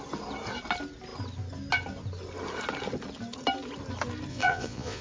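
Hand mixing flour into hot porridge in an aluminium cooking pot: soft stirring noise, with sharp metallic clinks against the pot about once a second. The loudest clinks come about two seconds in and near the end.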